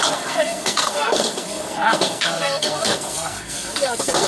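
Metal ladle scraping and clanking against a wok in repeated irregular strokes as egg fried rice is stir-fried, with the rice sizzling.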